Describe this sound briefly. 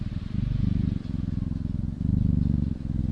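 Kitten purring.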